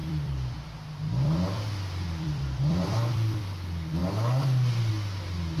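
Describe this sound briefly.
Subaru Forester's flat-four engine revved repeatedly from idle through a modified exhaust with its centre muffler cut out and the ARMA exhaust valve open.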